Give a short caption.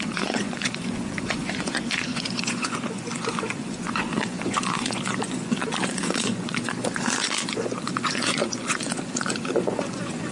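German Shepherd mix dog chewing homemade raw food: irregular sharp bites and crunches of her jaws.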